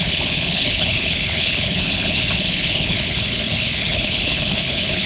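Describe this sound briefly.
Water running from an outdoor standpipe tap and splashing onto concrete as feet and hands are rinsed under the stream.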